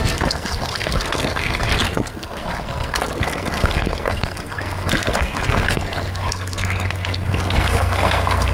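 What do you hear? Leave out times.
A thin stream of water pouring from a kettle spout onto hands and splashing into a plastic basin, with the wet slapping and rubbing of hands being washed.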